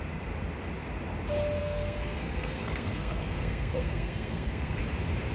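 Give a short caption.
R68A New York City subway train standing at an elevated platform with a steady low hum and rumble.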